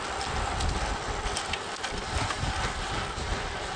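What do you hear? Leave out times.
Wind buffeting a moving camera's microphone, with tyre and road rumble, while following a road cyclist at speed.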